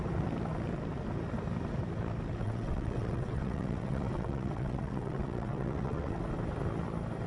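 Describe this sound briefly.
Rescue helicopter hovering, its rotor and turbine engine making a loud, steady noise, heard from the open cabin door.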